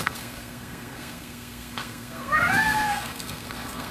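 A cat meows once, briefly, about two and a half seconds in, over near-silent room tone with a faint steady hum.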